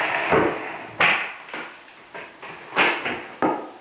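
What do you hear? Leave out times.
Demolition with a flat pry bar against wood framing and trim: a string of sharp knocks and cracks.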